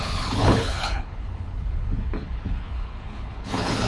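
Cordless drill boring down into a trailer's wooden floor through the holes of a metal mounting plate. Its motor whine stops about a second in and starts again near the end, with a low rumble and a few knocks in between.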